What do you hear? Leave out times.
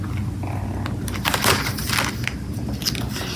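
Thick glued collage pages of a coil-bound book being turned: papery crackling and rustling.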